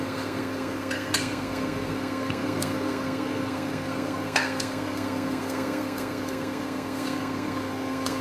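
A steady background hum, with a few light clicks on steel as semolina dough balls are set into a stainless-steel perforated strainer; the sharpest come about a second in and just before four and a half seconds in.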